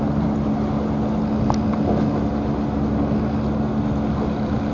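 A steady low mechanical drone holding a few even pitches, with wind rumble on the microphone and a faint click a little under two seconds in.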